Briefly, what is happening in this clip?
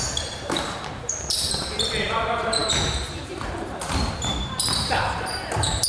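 Basketball shoes squeaking on a hardwood gym floor, many short high squeaks scattered throughout, with a basketball bouncing and players' voices in a large gymnasium.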